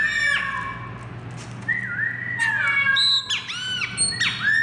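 Caged chopi blackbird (passo-preto) calling with loud, arching whistled notes and squawks, mimicking the call of a great kiskadee (bem-te-vi). There is a burst of notes at the start, a short lull, and then a quick run of loud notes over the last two seconds.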